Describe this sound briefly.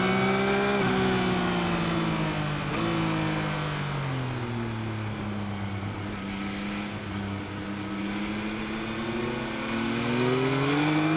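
2021 Yamaha MT-09's 890 cc three-cylinder CP3 engine under hard riding.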